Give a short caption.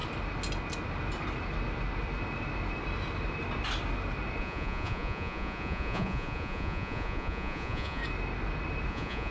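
Steady running noise of a commercial kitchen's fans and equipment, with a constant high whine. A few light clinks of utensils on a steel bowl and plate sound now and then.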